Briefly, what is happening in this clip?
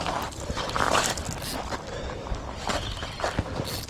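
Daiwa Saltist 10000 spinning reel being cranked hard, its gears whirring and clicking continuously as line is wound in against a hooked striped bass.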